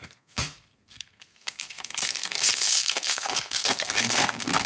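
Foil wrapper of a Topps Chrome trading-card pack being torn open and crinkled by gloved hands. Two sharp clicks come in the first second, then a loud, dense crackle of tearing foil from a little under two seconds in.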